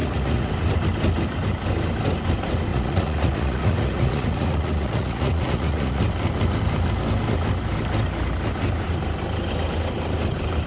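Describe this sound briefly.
Boat's outboard motor running steadily at idle, a constant low hum.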